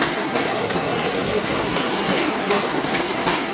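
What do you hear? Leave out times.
New York City Subway R179 train passing on the track behind the columns, with a steady rumble, repeated clacks of the wheels over rail joints and a faint whine.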